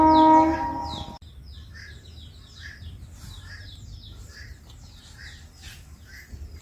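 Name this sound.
bird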